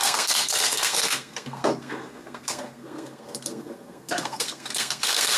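Clear plastic bags of Lego pieces crinkling and rattling as they are handled and lifted out of the set's cardboard box. The sound comes in two busy spells, with a quieter gap of a few scattered clicks in the middle.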